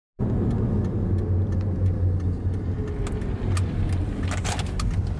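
Car being driven, heard from inside the cabin: a steady low engine and road rumble with scattered light clicks and rattles, starting abruptly about half a second in.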